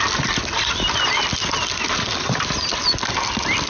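A child's balance bike rolling over rough asphalt with a steady hiss, along with irregular scuffing taps like footsteps and a few short, high bird chirps.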